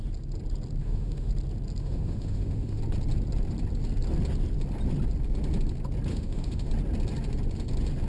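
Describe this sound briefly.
Steady low rumble heard inside a vehicle driving on an unpaved gravel road: tyre and road noise with the engine running underneath.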